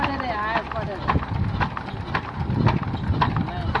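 Old single-cylinder stationary diesel engine turning slowly, with a regular knock about twice a second. Men's voices sound over it, most of all near the start.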